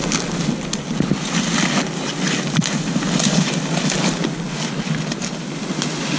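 Footsteps and rustling through long grass, with scattered sharp clicks and knocks from gear being handled, the loudest knock about two and a half seconds in.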